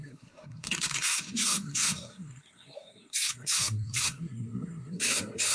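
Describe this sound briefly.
Aerosol can of black spray paint spraying in short hissing bursts, about eight of them.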